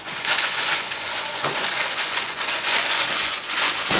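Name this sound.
bread bag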